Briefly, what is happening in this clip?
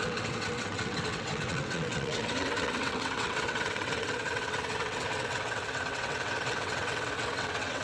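Yamaha 25 hp outboard motor running steadily on a test stand, its leg in a tub of water.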